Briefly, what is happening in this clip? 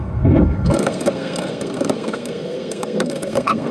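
Steel hand tools clicking and clinking irregularly as a wrench turns the separator nut to pull the drive shaft coupler off a boat's propeller shaft.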